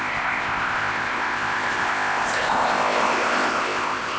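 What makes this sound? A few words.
traffic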